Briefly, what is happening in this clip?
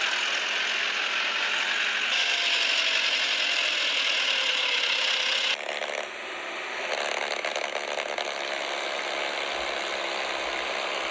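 Small electric drive motors and gearboxes of RC toy tractors whirring steadily under load while one tows the other.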